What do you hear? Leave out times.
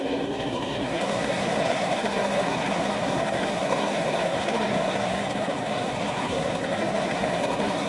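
Camera drone's motors and propellers humming steadily in flight: several constant tones under a hiss that softens briefly a few times.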